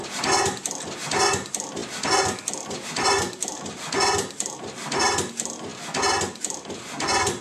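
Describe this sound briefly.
6 HP Otto sideshaft hit-and-miss gas engine running.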